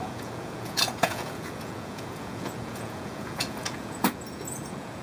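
A few sharp metallic clinks, a pair about a second in and more around four seconds in, as metal pieces or tools are handled at a coal forge. They sit over a steady rushing of air.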